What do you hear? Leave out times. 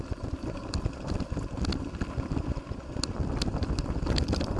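Mountain bike clattering and rattling over a rough trail, with many quick knocks over a low rumble and wind buffeting the microphone.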